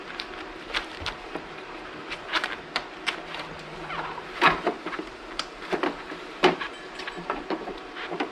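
Irregular clicks, taps and knocks of hard plastic taillight parts (a 2006 Acura TL LED unit and aftermarket DEPO housing) being handled and fitted together, with light rustling of the bubble wrap they rest on. The two loudest knocks come around the middle.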